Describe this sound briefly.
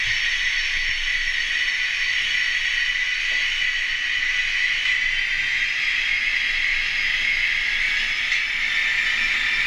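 Sound decoder in a Hobbytrain N-scale BR 110 electric locomotive model, playing a prototype electric loco's running sound through its tiny speaker as the model pulls away with its train: a steady hissing whine of blower fans and traction motors.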